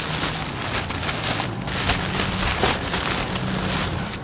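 Thin plastic bag crinkling and rustling as fruit is packed into it by hand, easing off a little after four seconds.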